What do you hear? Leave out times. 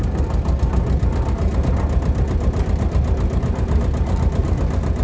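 Miniature model diesel engine running steadily with a rapid, even knocking beat as it drives a belt-driven sand-screening trommel.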